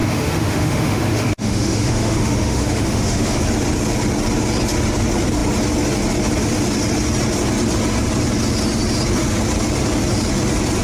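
Bizon combine harvester running steadily under load while cutting and threshing triticale, heard inside the cab as a loud, even machine drone. The sound drops out for an instant twice, a little under one and a half seconds in and near the end.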